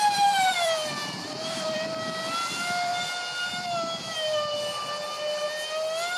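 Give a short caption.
Twin electric ducted fans of a Freewing Su-35 RC jet (5-blade rotors, 2600kv motors on 6S) screeching in flight.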